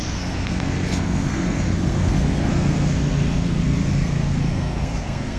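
A motor vehicle's engine humming as it passes on the road, building a little and then easing off.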